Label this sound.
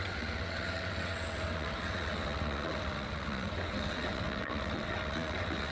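ambient noise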